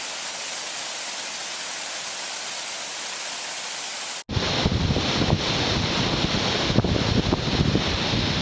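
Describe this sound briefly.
Mountain waterfall rushing and splashing right at the microphone: a loud, steady hiss of falling water.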